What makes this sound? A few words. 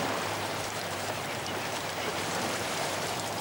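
ambient noise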